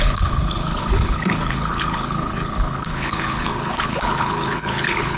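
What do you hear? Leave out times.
Light water sounds and scattered sharp clicks over a faint steady hum, as a silver bream is played and landed on a fishing line.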